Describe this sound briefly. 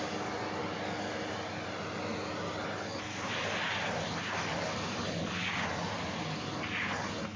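Vacuum cleaner running steadily while it is used to groom a cat's fur.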